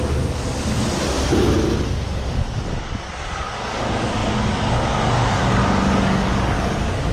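Tractor-trailers passing close by on wet pavement: a diesel engine drone and the hiss of tyres through standing water, swelling again in the second half as another rig goes by.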